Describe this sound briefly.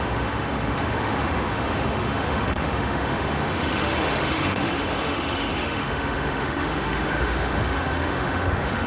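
Steady city street traffic noise, with a continuous low rumble of passing vehicles.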